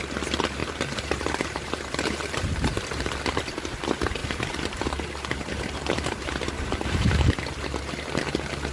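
Rain pattering on a camping tent's fabric, a dense run of small taps over a low steady hum, cutting off suddenly near the end.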